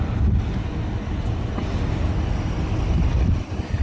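Low rumble of vehicles idling close by, with wind buffeting the microphone in two stronger surges, about half a second in and again about three seconds in.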